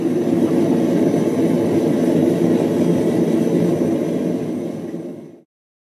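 Homemade propane forge burner (a .035 MIG-tip jet feeding a 3/4-inch black-pipe tube) running with the forge lit: a steady, low, rushing roar that cuts off suddenly near the end.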